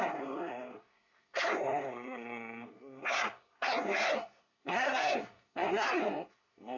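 A three-month-old Doberman puppy barking in a string of about seven loud outbursts, two of them drawn out into longer, wavering growly barks. It is alarm-barking at a tumble dryer ball.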